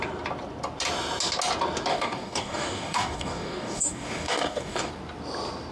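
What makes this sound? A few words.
impact driver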